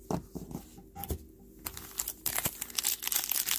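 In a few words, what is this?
card pack wrapper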